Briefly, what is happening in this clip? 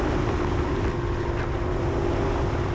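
Puch 250 TF's two-stroke split-single engine running under way, its note shifting in pitch several times, over a steady rush of wind and road noise.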